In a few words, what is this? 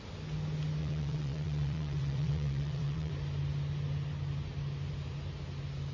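engine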